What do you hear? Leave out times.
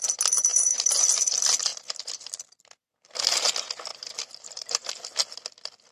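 Roasted peanuts rattling and clattering as they are poured between a plastic jar and a bowl, in several separate bursts.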